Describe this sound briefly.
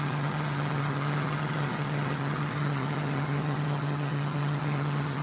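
Mopar 440 big-block V8 running at a steady fast idle during the break-in of its new flat-tappet camshaft.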